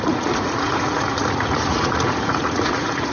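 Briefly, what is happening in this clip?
Mushroom sauce simmering and bubbling in a skillet. A plastic slotted spoon stirs it.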